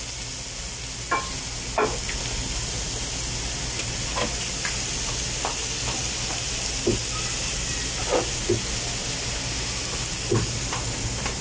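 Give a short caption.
Pork ribs, ginger and onion sizzling in a hot stainless-steel pot, with scattered sharp pops.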